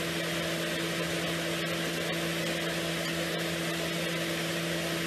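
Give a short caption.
Hydraulic vibratory hammer running on a steel pile casing, fed by its diesel hydraulic power pack: a loud, steady mechanical hum.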